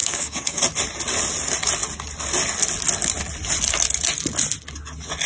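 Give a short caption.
Crinkling and rustling of confetti, paper bits and fluff as a hand rummages through a vacuum's clear plastic dust bin, clearing a clog. The sound comes in irregular bursts, with no motor running.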